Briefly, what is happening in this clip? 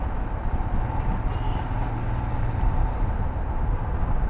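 Vehicle traffic noise: engines running with a heavy, steady low rumble and a thin steady whine over it.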